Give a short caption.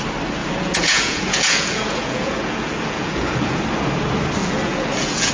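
Small metal clinks and taps as screws, tools and the solenoid valve of a CAT 3126B fuel injector are handled and set down on a stainless steel tray.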